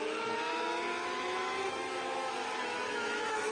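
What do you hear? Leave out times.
Several winged sprint cars racing on a dirt oval, their engines revving up and easing off through the turns, several pitches rising and falling over one another.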